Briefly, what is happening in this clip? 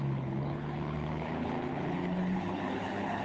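Diesel semi trucks pulling a weighted sled under heavy load, engines revving up and down, with a high whistle rising and falling above them.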